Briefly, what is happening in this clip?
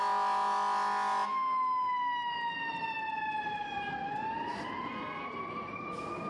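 Fire engine's air horn sounding over its wailing siren.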